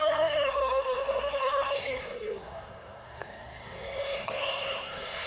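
Electric motor whine of a radio-control Su-35 model jet, its pitch sliding and dropping away as the throttle is cut about two seconds in. A sharp click comes about four seconds in, then the whine rises again and holds.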